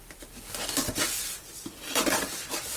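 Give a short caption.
A knife cutting the sticker seals on a cardboard box, with scraping and rustling as the box is turned and handled, in a few short spells.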